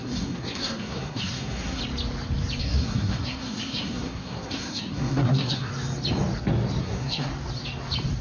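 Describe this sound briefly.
Small birds chirping in short, scattered calls, with the footsteps of someone walking on the temple paths. A low steady hum runs underneath.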